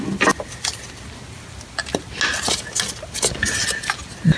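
Scattered light clicks and rattles of plastic wiring-harness connectors being handled at a T56 transmission, with one sharper click a little under two and a half seconds in.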